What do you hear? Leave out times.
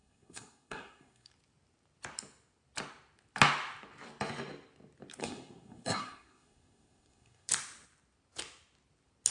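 Hands squeezing, poking and kneading fluffy slime: an irregular run of sticky pops and clicks.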